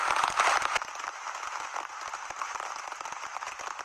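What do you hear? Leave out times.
Steady rain with a small campfire crackling.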